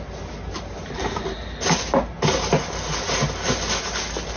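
Handling noise from a shoe and its packaging: two sharp knocks about two seconds in, followed by rustling and small ticks.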